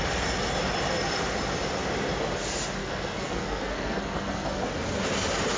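Norfolk Southern double-stack intermodal freight train passing: the last of its diesel locomotives, then container well cars rolling by with a steady rumble of wheels on rail. A faint high wheel squeal runs through the first half.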